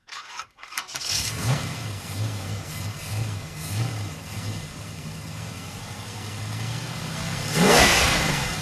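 A car engine, heard first as a few short clicks and then starting up. It runs with a steady low note that pulses in a string of rhythmic revs. About seven and a half seconds in it surges loudly, and then its pitch falls away.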